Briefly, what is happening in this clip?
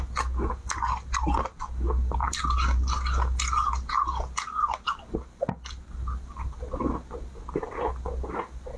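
Close-miked biting and chewing of frozen ice blocks: a dense, irregular run of crunches and crackles from the mouth throughout.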